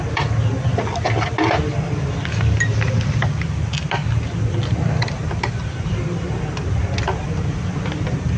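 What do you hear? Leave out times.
Light clicks and taps of hands handling the parts of a small chainsaw stripped down with its carburetor removed.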